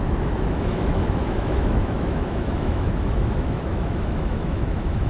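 Ocean surf washing on the shore, a steady rushing noise.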